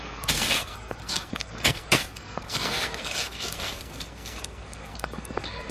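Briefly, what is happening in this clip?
Snow crunching and scraping as a wooden spoon digs into it and scoops up clumps of maple-syrup-soaked snow, in irregular short bursts.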